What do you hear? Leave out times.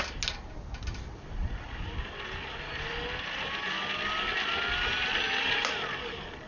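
eFoldi mobility scooter's front hub motor spinning the raised wheel, which is being run to spread Slime sealant around inside the new inner tube.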